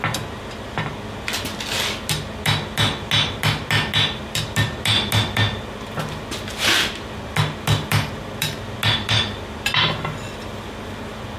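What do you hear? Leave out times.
Blacksmith's hand hammer striking a red-hot steel bottle opener on a cast-iron swage block.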